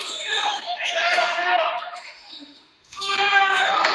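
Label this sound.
basketball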